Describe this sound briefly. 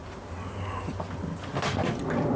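Sliding barn door on an overhead steel track being handled and rolled.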